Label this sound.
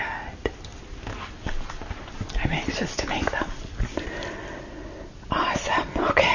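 whisper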